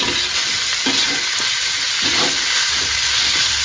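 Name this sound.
stir-frying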